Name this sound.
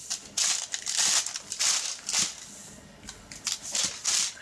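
plastic bag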